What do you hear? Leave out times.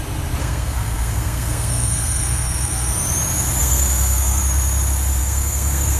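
Scania N94UD bus's 9-litre DC9 inline-six diesel pulling under load, heard from inside the lower deck, with a loud high-pitched whistle from a leaking turbo.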